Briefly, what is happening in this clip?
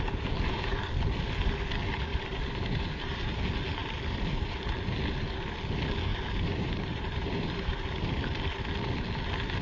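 Mountain bike riding on a gravel trail: tyres rumbling and crackling over the loose stone.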